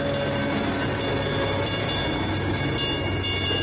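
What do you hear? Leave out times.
MBTA commuter train passing a grade crossing.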